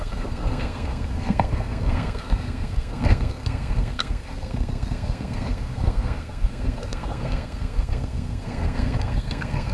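Kayak paddling with a double-bladed paddle, heard muffled through a sealed action-camera housing: a steady low rumble with a few faint, scattered knocks and splashes from the strokes.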